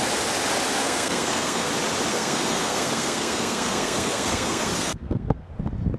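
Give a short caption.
Waterfall rushing, with wind buffeting the microphone.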